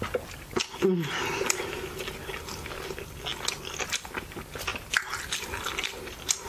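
Close-miked chewing and wet mouth sounds of a person eating a mouthful of burrito, with frequent small clicks and smacks. There is a brief voiced hum about half a second in.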